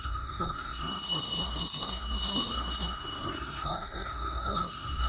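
Diode dental laser's steady high beep sounding while the laser fires: on for about three seconds, off for about a second, then on again near the end. A wavering higher whine runs behind it throughout.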